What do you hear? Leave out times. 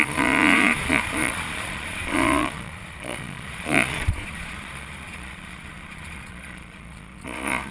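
Dirt bike engine being ridden, revving hard and easing off in waves.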